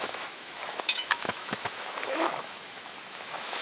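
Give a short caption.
Rustling of clothing and a backpack being packed, with snow crunching underfoot and a few sharp clicks.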